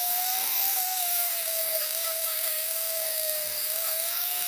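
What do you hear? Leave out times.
Handheld rotary tool with a wire-brush attachment running at high speed against rusty metal, scrubbing rust off an old hammer.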